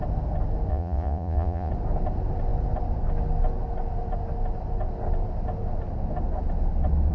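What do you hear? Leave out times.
Steady drone of a lorry's diesel engine and its tyres on a wet road, heard from inside the cab.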